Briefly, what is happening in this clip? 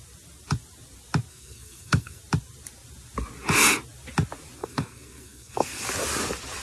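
Fingernails tapping on a smartphone touchscreen, typing a search.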